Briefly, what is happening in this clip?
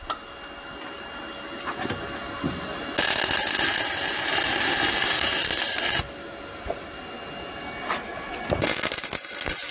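Stick (arc) welding with a Paton ECO-200 inverter welder.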